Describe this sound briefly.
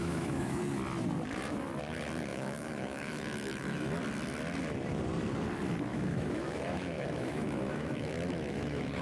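Several motocross dirt bike engines revving as they race, the pitch rising and falling over and over as riders open and close the throttle.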